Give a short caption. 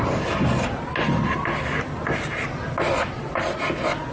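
Chalk writing on a wooden blackboard: a run of short scratching strokes as letters and a numeral are written.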